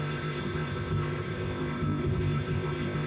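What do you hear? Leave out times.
Steady electrical hum with a set of fixed tones layered over it, unchanging throughout.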